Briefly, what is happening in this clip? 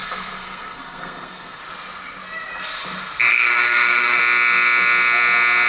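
Ice arena buzzer sounding one long, loud, steady tone.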